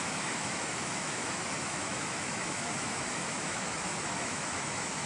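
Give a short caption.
Steady rushing of a river in flood, its whitewater churning through rapids, swollen by rain and snowmelt.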